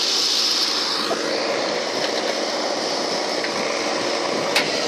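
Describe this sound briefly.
JCB 3DX backhoe loader's diesel engine and hydraulics running steadily while the backhoe digs and lifts soil.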